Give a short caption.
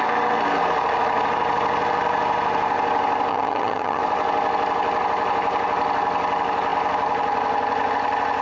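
Cold start of a 2022 Cadillac Escalade's 6.2-litre V8 through a Corsa Sport cat-back exhaust: a brief crank.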